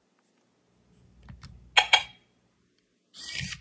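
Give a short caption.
Plastic clicks from a finger pressing the buttons on a Hasbro i-Dog Amp'd robot dog toy.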